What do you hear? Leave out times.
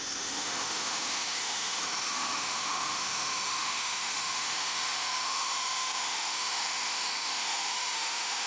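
A cordless DeWalt drill runs a large hole saw through a fiberglass dash panel, making a steady gritty cutting whir.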